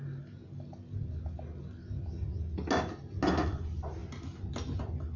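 Metal utensils clinking and scraping against a pan and a steel bowl as fried stuffed brinjals are tipped from the pan into the bowl: a few sharp clinks, the loudest about two and a half seconds in.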